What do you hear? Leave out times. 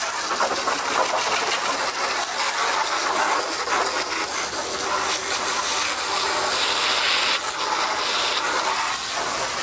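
Garden hose spray nozzle jetting water onto fiberglass motorcycle fairing panels, rinsing off degreaser. It makes a steady hiss of spray and splashing that rises and falls as the jet moves over the panel.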